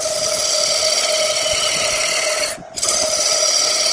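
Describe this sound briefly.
Wood lathe spinning a wooden vase blank while a hand-held gouge cuts into it: a steady hum under a rough scraping cutting noise.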